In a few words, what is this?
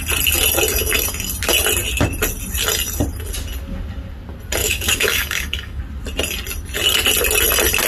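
cat toy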